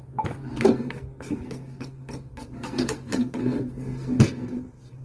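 Wooden pestle pounding papaya salad in a clay mortar: irregular wooden knocks, roughly two to three a second, the hardest strike about four and a half seconds in, over a steady low hum.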